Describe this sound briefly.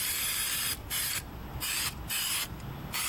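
Aerosol can of Fluid Film rust inhibitor spraying.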